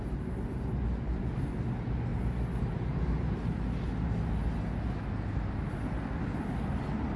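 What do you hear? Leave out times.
Steady road traffic noise.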